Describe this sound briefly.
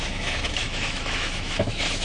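Steady low hum inside a car cabin.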